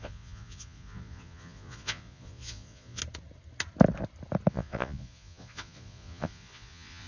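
Split logs burning in an offset smoker's firebox, crackling and popping with scattered sharp snaps. A quick run of louder, duller knocks comes about four to five seconds in.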